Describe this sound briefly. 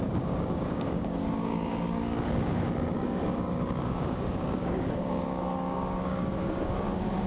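Motorcycle engines running steadily at highway cruising speed, with wind rushing over the microphone.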